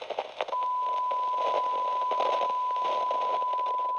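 Tape-and-TV static hiss with crackles, joined under a second in by a steady, unbroken test-tone beep of the kind played over colour bars, which holds at one pitch over the static.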